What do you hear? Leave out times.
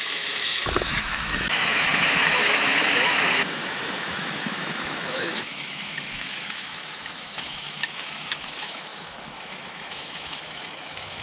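Pork medallions sizzling in a hot frying pan on a small wood-fired Bushbox pocket stove. A few light clicks of handling come first.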